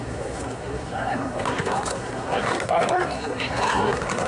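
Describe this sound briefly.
Scattered shouts and calls from voices around a baseball field over steady outdoor background noise.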